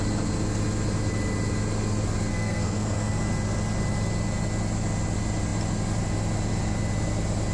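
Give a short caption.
Helicopter in flight heard from inside the cabin: a loud, steady drone of rotor and engine, with a thin steady whine above it.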